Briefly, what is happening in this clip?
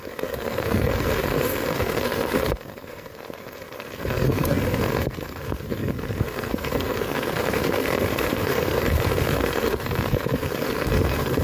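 Heavy rain falling, with a low rumble that swells and drops as the wind gusts and scattered sharp taps. The overall level jumps up and down abruptly several times.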